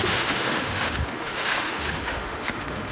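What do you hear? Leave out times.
Steady wind and surf noise.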